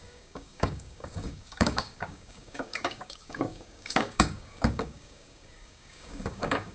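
Irregular plastic knocks and clicks as the dirty-water tank of a Bissell SpotClean Pro is handled and tilted, with the murky extracted water sloshing inside it.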